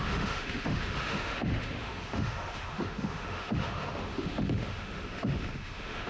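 Hobie Compass kayak's pedal drive being pedalled, giving a low knock roughly every three-quarters of a second over a steady low hiss of water and air.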